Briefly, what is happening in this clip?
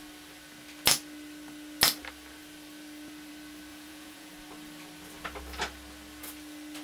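Pneumatic brad nailer firing into pallet-wood boards: sharp shots in pairs.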